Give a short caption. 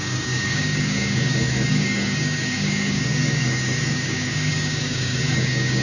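Belt grinder running steadily, grinding the bevel of a knife blade held in a jig against the moving abrasive belt.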